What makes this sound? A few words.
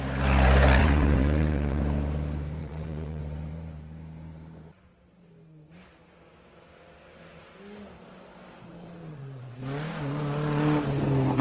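rally car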